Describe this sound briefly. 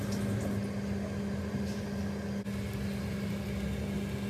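Eggs and cheese sizzling softly in the oiled wells of a cast-iron paniyaram pan, over a constant low hum.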